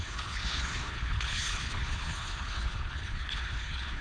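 Ice hockey skates scraping and carving on the ice, with wind rushing over a helmet-mounted camera's microphone as the skater moves. There are two sharp knocks, one about one and a half seconds in and one about three and a half seconds in.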